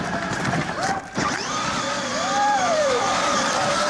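Kid Trax Kia Soul ride-on toy car's electric drive motors whining steadily as it rolls off pavement onto grass, with a couple of sharp knocks about a second in.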